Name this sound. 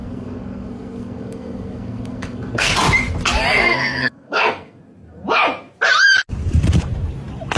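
dog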